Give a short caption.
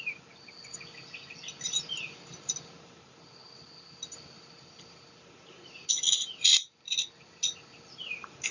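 Small metallic clicks and clinks of a hex nut driver and the nut against a steel pistol slide as a front sight is screwed on and tightened.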